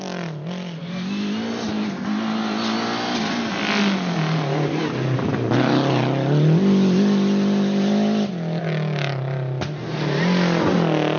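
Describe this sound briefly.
Lancia Delta HF Integrale Group A rally cars' turbocharged 2.0-litre four-cylinder engines revving hard as they drive past. The pitch climbs through the gears and drops back at each shift or lift, over several passes.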